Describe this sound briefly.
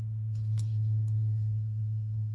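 A steady low hum throughout, with a few faint taps and clicks as a clear acrylic stamp block is pressed onto card and dabbed on an ink pad.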